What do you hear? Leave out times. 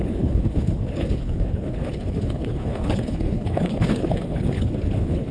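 Mountain bike rolling fast down a dirt trail, heard from a helmet camera: a steady rumble of tyres and wind on the microphone, with scattered sharp clicks and rattles from the bike over bumps.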